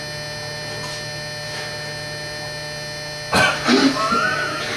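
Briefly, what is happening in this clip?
Steady low electrical mains hum with faint steady tones, held through a long silent pause.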